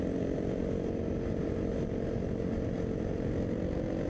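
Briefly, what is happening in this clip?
Suzuki DR-Z250's single-cylinder four-stroke engine running under way, heard from the rider's position with wind noise on the microphone.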